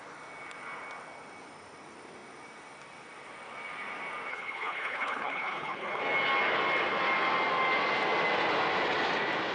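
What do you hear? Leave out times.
Jet airliner engines.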